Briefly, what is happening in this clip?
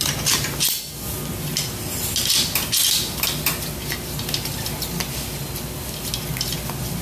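Stainless steel pump parts and tools clinking and tapping together in scattered sharp clicks as the housing tubes and fittings of a pump motor are handled and fitted.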